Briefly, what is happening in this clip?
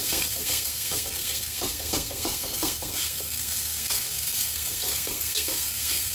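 Egg fried rice sizzling in hot oil in a steel wok, with a spatula scraping and tapping against the pan in quick, irregular strokes as the rice is stirred.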